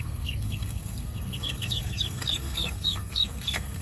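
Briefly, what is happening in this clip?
Pekin ducklings peeping.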